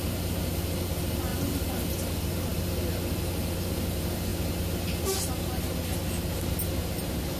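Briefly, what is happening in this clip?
Inside a moving double-decker bus: a steady low diesel engine hum with road noise and light rattles.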